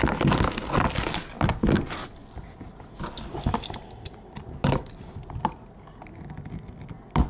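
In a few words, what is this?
plastic wrap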